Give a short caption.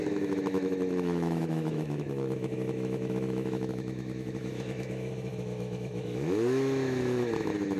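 Snowmobile engine running under throttle, its pitch rising and falling over and over as the rider works the throttle.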